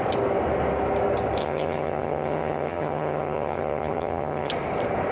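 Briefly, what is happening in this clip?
Steady hum and rumble of a large indoor hall's ambience, picked up by a body-worn camera, with a few faint clicks scattered through.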